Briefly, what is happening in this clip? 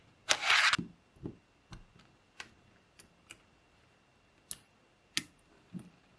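Small neodymium magnet balls clicking sharply as they snap onto one another and onto a block of balls. The clicks come irregularly.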